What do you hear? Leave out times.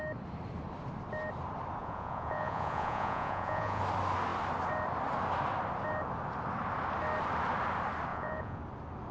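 Street traffic rising and falling as vehicles pass.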